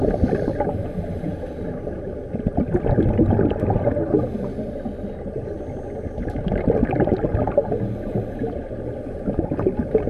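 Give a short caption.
Scuba breathing heard underwater.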